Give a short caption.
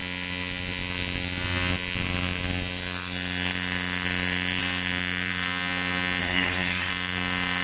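AC TIG welding arc on an aluminium bike frame, buzzing steadily as he lays the welds.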